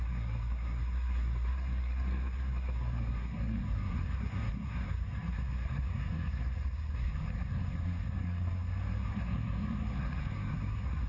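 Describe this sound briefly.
Kawasaki Teryx side-by-side's V-twin engine running under load on sand, its pitch rising and falling as the throttle changes over the dunes, with a steady rush of wind and driving noise over it.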